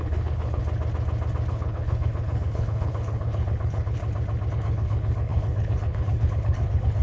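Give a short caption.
Beko AquaTech front-loading washing machine spinning its drum, loaded with a heavy hoodie.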